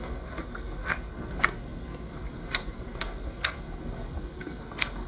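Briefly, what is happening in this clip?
Close-miked chewing of soft red-braised pork belly, with irregular wet smacks and clicks of the mouth.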